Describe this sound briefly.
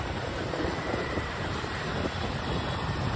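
Wind rushing steadily over the microphone of a moving motorbike, over the running of the many scooter engines around it in city traffic.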